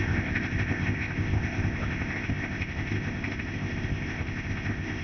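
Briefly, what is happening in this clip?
Dirt-track factory stock race car's engine running hard at racing speed, heard from a camera mounted on the car: a loud, steady drone that hardly changes.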